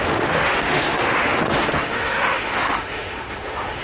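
Footsteps and rustling through leaves and brush while walking in woods, an irregular crackling shuffle with a few sharper snaps. It grows a little quieter near the end.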